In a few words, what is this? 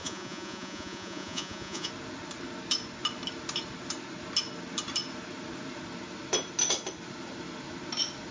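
kitchenware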